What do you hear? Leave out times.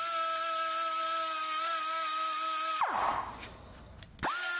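Rotary die grinder deburring the aluminium case of a Turbo 400 transmission, grinding off casting flash.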